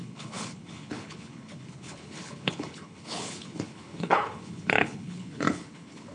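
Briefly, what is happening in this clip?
Young pigs grunting and oinking in short, irregular bursts.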